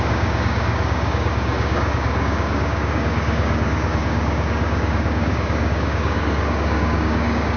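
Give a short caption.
Heavy truck engine idling steadily with a low, even hum, the engine of the crane holding a concrete well ring on its chains.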